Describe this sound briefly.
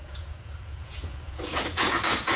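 Hand tools at work on a motorcycle: scattered clanks and knocks.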